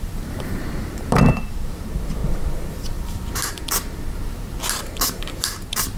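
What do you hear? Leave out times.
Small handling sounds of pens and desk items being picked up and set down.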